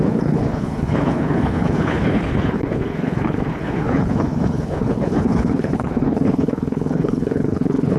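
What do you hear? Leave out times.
Engine of an off-road vehicle running steadily over rough trail, its pitch rising and falling with the throttle.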